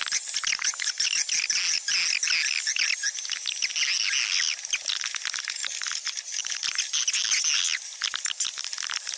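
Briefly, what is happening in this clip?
Swiftlet calling sound, the recorded swiftlet twittering that is played in swiftlet houses to lure the birds in to roost and nest. It is a dense, continuous chatter of rapid chirps and clicks.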